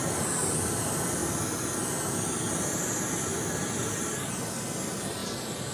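Propane torch flame hissing steadily as it is passed over wet epoxy to pop the surface bubbles, fading out near the end.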